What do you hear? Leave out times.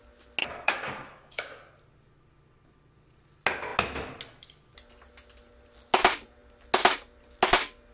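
Bench chisel struck by a mallet, chopping waste out of a joint socket in a pine board.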